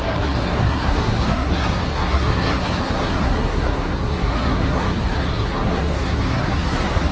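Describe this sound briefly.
Ocean waves breaking and washing through the inlet, with wind buffeting the microphone.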